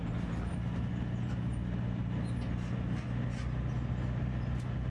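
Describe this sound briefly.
Tractor engine running steadily as it tows an open passenger trailer uphill, with scattered clicks and rattles from the moving trailer.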